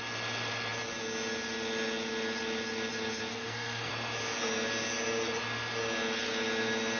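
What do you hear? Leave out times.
Handheld electric power tool running steadily while abrading the rusty metal of an old shovel, a motor hum under a scraping grind.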